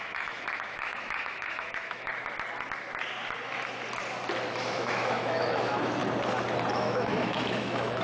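Rapid, irregular clicks of table tennis balls striking paddles and tables, about four or five a second, for the first three and a half seconds. After that comes a steady babble of many voices, with only an occasional ball click.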